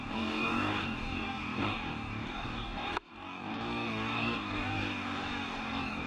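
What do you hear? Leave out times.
KTM 525 XC-W dirt bike's single-cylinder four-stroke engine under way, revving up and easing off over and over as the rider works the throttle and gears.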